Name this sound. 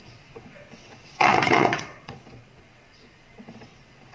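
wire strippers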